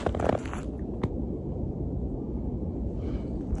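Handling noise and light crunching in snow as a handheld phone camera is moved: a few rustling crunches in the first second, one sharp click about a second in, then a steady low rumble.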